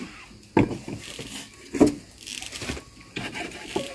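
Machete blade chopping raw pork against a wooden cutting board: a string of dull knocks about a second apart, unevenly spaced.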